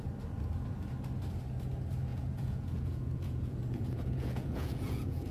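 Steady low drone of a double-decker bus driving, heard from inside the passenger cabin on the upper deck.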